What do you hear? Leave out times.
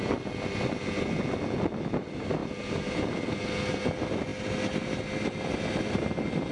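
1980 Puch Maxi moped's single-cylinder two-stroke engine running at a steady cruise while the moped is ridden, a continuous buzzing drone with no change in pace.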